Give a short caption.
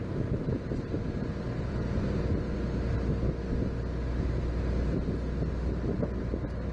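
Car ferry's engine running at a steady cruising hum, with wind buffeting the microphone.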